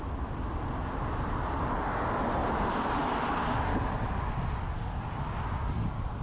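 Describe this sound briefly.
Wind buffeting the microphone of a camera on a moving bicycle, over a steady road rumble.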